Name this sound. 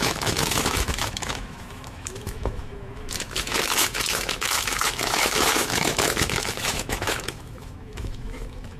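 card pack wrapper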